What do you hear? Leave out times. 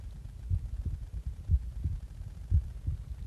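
A person's heartbeat just after waking, heard close up: steady, regular low thumps of the heart.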